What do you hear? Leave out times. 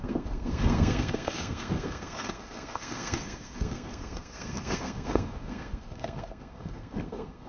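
Outdoor garden ambience with a pigeon cooing and scattered small rustles and clicks.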